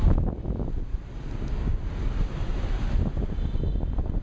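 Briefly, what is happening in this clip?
City street traffic heard from inside a taxi.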